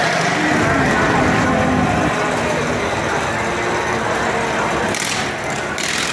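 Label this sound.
engine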